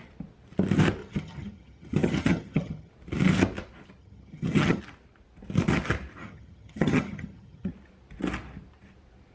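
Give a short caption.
Chef's knife slicing through a head of red cabbage on a plastic cutting board.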